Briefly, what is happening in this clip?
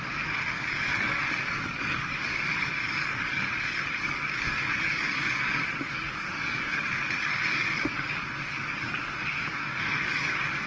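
Steady rush of wind over the microphone of a bike-mounted camera on a road bike at about 26 mph, mixed with tyre noise on tarmac.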